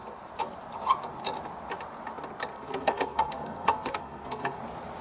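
Light, irregular metal clicks and clinks as a slotted oxygen-sensor socket is worked down over the wire and onto an O2 sensor threaded into an exhaust manifold.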